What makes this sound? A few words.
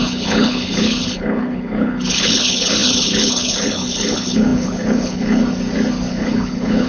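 lathe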